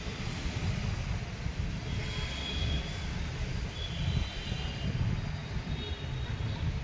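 Outdoor ambience: a steady low rumble throughout, with faint high-pitched chirps coming and going every second or two.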